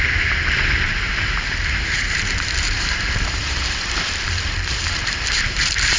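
Steady roar of the Iguazu waterfalls mixed with a tour boat's engine, with wind rumbling on the microphone. From about five and a half seconds in, a louder hiss of spray showers over the boat as it nears the falls.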